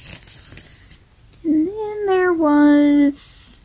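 A woman's voice holds a long wordless hum for almost two seconds. It rises and falls in pitch, then settles on a steady lower note, after a faint crinkling of plastic packaging.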